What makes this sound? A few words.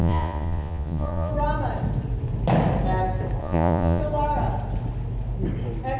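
boot stamps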